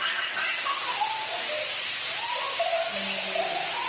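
Spring water pouring steadily from a pipe and splashing onto bathers, a constant rushing hiss. Children's short shouts and calls rise over it.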